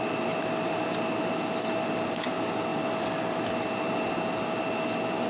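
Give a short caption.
Trading cards being handled one at a time.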